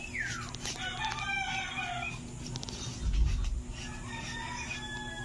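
A rooster crowing, with a second drawn-out crow near the end, and a low thump about halfway through.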